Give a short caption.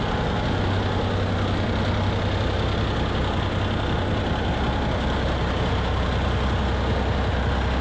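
Two Yuchai YC6T540C six-cylinder turbocharged marine diesel engines idling steadily in a ferry's engine room, a loud, even drone.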